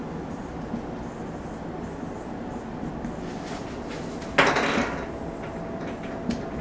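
Marker pen writing on a whiteboard: faint scratchy strokes, with one louder brief scrape-like noise about halfway through.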